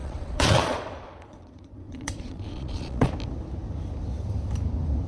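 A single shotgun shot about half a second in, followed by a short echo. A couple of seconds later come two sharp clicks, the gun being opened after the shot.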